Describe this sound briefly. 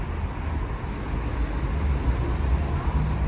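City street traffic noise: a steady low rumble of cars on the road alongside the sidewalk.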